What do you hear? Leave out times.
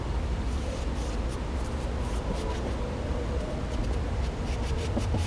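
Vinyl wrap film being smoothed onto a car door by hand: light, scratchy rubbing strokes that come in clusters, over a low steady rumble.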